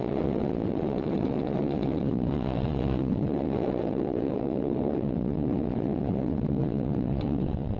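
Wind buffeting a GoPro Hero 2 camera's microphone as a mountain bike rolls fast downhill on asphalt: a loud, steady rush of low noise.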